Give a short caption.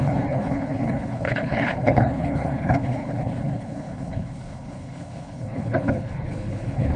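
Off-road vehicle's engine running at low speed while driving over a bumpy sand track, its note rising and falling with the throttle, with occasional knocks and rattles from the body.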